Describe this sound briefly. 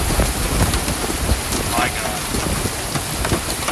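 Heavy rain and hail from a supercell's core pelting the pavement and a metal fuel canopy: a dense steady hiss with frequent sharp hailstone clicks and knocks.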